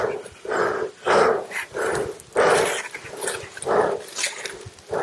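A dog barking repeatedly in short, separate barks, about eight of them, spaced unevenly.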